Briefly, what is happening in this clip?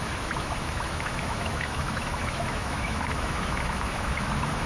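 Suikinkutsu: faint, irregular ringing drips of water falling into a buried upturned jar beneath a stone basin, over a steady low rumble.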